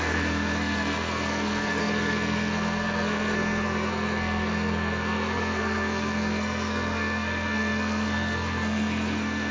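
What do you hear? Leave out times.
1960 Hoover Convertible Model 31 upright vacuum cleaner running steadily while vacuuming: a constant hum with a high, steady motor whine, the low hum shifting slightly now and then.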